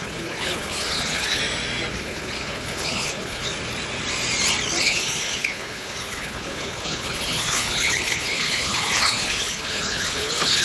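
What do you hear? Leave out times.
Electric motors of 1/7-scale RC cars whining as they race around a paved track, the pitch repeatedly rising and falling as the cars accelerate down the straights and slow for the corners.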